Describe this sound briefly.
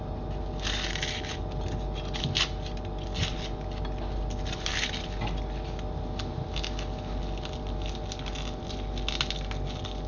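Dry, papery onion and garlic skins crackling and tearing as they are peeled off by hand and with a small knife, in irregular short crackles and rustles. A steady hum of several tones runs underneath.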